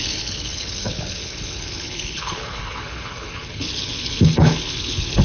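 Kitchen tap running into a stainless steel sink, the stream splashing on the metal around the drain strainer. A few sharp knocks come near the end, the loudest about four and a half seconds in.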